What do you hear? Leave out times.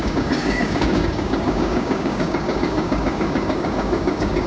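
R32 subway train running at speed along the track, heard from inside the car: a steady rumble of wheels on rails.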